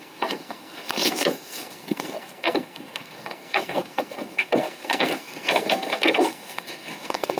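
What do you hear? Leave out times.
Hands working plastic and metal parts at a minivan's radiator and A/C condenser: irregular clicks, knocks and rattles.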